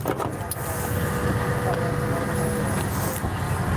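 Power side door of a Braun Ability MXV wheelchair-accessible SUV opening after the key-fob command: a click about a third of a second in, then a steady electric motor whir with a faint steady whine through the middle as the door drives open.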